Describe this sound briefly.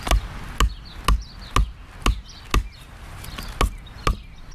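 A hammer driving green wooden legs into holes in a split-log tabletop.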